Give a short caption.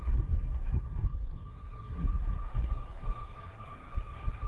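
Boeing 737 MAX 8-200 jet's CFM LEAP-1B turbofans at take-off power during the take-off roll.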